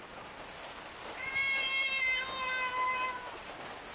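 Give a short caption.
Long-haired tortoiseshell cat meowing.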